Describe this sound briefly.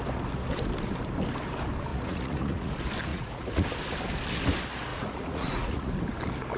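Sea water rushing and splashing around a kayak's hull as it is paddled out, with wind buffeting the microphone.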